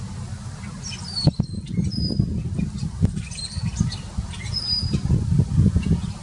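Rusty blackbird giving a series of short, high squeaky notes, some sliding down in pitch. Under them a low rumbling noise, louder than the bird, comes in with a sharp knock about one and a half seconds in and fades near the end.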